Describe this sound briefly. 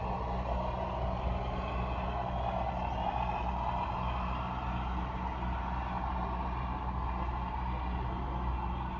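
Radio-controlled model trucks driving on a dirt track: a steady low engine-like drone throughout.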